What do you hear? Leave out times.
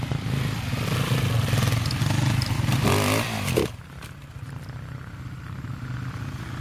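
Enduro motorcycle engines revving up and down as dirt bikes ride past.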